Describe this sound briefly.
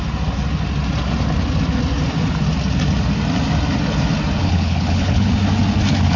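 Pinzgauer off-road truck's engine running at low revs as it crawls down a rocky slope.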